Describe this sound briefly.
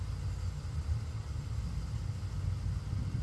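Four-engined jet airliner at cruise altitude, heard from the ground as a steady low rumble.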